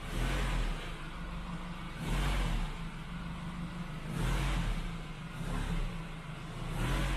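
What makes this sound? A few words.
pickup engine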